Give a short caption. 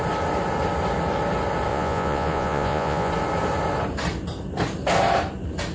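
Epson ET-15000 inkjet printer working through an alignment print.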